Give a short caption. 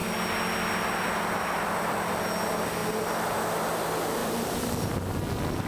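Quadcopter's electric motors and propellers whirring, heard through the camera it carries, a steady multi-tone hum whose pitch steps up and down as it manoeuvres.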